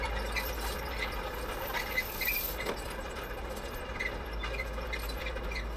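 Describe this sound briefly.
Link-Belt tracked excavator driving off a trailer: its diesel engine running under load while the steel tracks give repeated short squeals and squeaks, with a couple of sharp clanks.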